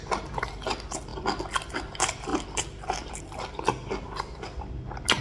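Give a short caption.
Chewing and mouth noises of a man eating white rice with waterleaf soup by hand: an irregular run of many short smacks and clicks.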